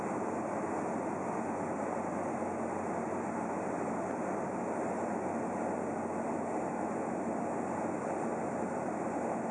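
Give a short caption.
Cabin noise of a Cessna in flight: the engine and propeller make a steady, loud drone that holds at the same level throughout.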